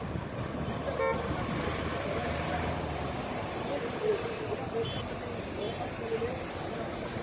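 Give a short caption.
Road traffic from a passing convoy of cars, trucks and motorcycles, a steady drone of engines and tyres.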